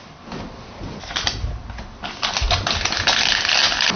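A foil Panini Optic trading-card pack being torn open: a click about a second in, then a faint crinkling, tearing rustle of the wrapper, loudest near the end.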